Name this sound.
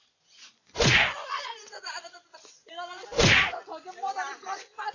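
stick hits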